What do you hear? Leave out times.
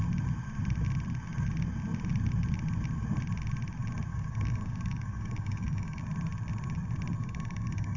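Cessna light aircraft's engine running steadily at low power on approach, heard from inside the cockpit.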